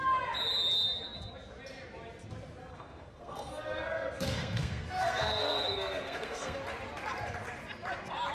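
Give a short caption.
Indoor volleyball rally: the ball being struck and bouncing on the hardwood gym floor, with players and spectators shouting in the echoing hall. Several short, shrill high tones cut through at intervals.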